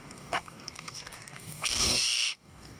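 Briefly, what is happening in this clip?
Rose-ringed parakeets feeding.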